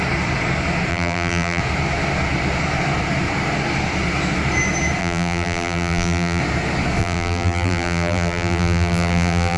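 The five-cylinder natural-gas engine of a Scania N280UB CNG city bus, heard from inside the passenger cabin: a steady low rumble as the bus draws up at and stands beside a stop, growing a little louder about seven and a half seconds in.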